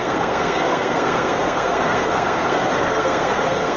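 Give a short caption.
TU4 narrow-gauge diesel locomotive standing with its V12 diesel engine idling steadily.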